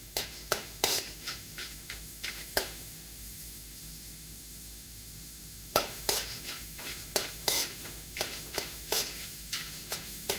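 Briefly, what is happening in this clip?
Steel spoon stirring and scraping chana dal, urad dal and black peppercorns as they roast in a stainless steel kadai: frequent sharp clicks and scrapes of metal on metal.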